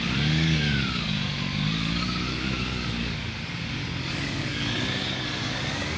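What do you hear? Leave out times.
Several motorcycles riding slowly past at low revs, their engine notes rising and falling as riders blip the throttle, with other bikes running in the background.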